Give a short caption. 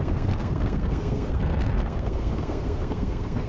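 Mahananda Express passenger train running at speed, heard from an open coach doorway: a steady rumble of wheels on rail mixed with wind buffeting the microphone.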